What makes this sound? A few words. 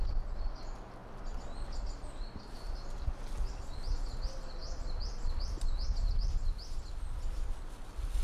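bird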